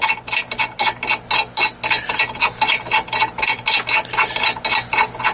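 Light metallic clicking, about four sharp clicks a second and somewhat irregular, as steel studs are screwed into a Dana 60 steering knuckle.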